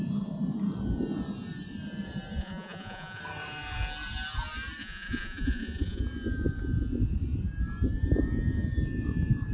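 Hobbyzone Champ S+ RC plane's small electric motor and propeller whining as it flies overhead, growing louder about three and a half seconds in and then fading, its pitch wavering slightly. Wind rumble on the microphone underneath.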